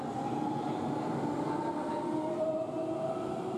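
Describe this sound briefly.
JR Kyushu 813 series electric train accelerating away from the platform. Its inverter-driven traction motors give a whine that climbs slowly in pitch over the noise of the wheels on the rails.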